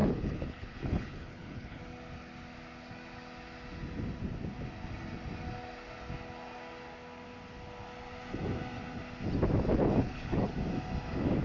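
Strong wind buffeting the microphone in repeated gusts, strongest about nine and a half seconds in, over the steady running of a diesel farm machine's engine.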